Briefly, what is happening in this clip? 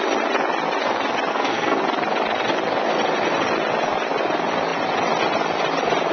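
Helicopter running close by: its turbine engine and rotor make a steady, loud din.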